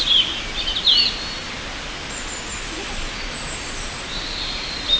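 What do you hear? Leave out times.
Several birds chirping and calling, many short high chirps and trills coming and going, over a steady hiss.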